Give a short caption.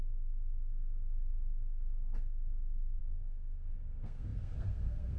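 Double-decker bus heard from the upper deck: a steady low engine and road rumble.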